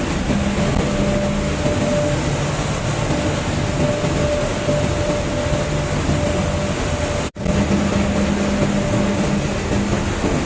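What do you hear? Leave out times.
Wheat flour mill machinery running: a loud, steady mechanical din with a steady hum and a high whine, from the pneumatic conveying system with its rows of rotary airlock valves under cyclones.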